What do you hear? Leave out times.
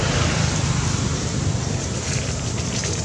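Steady outdoor background noise: a low rumble under an even hiss.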